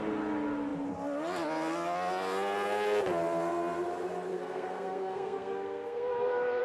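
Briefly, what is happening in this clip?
Racing sidecar outfit engine running at very high revs as it passes at speed.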